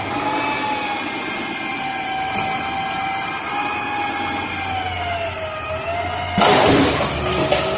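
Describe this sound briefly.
Front-loader garbage truck running hard, its engine and hydraulic pump giving a steady whine that drifts slowly up and down in pitch.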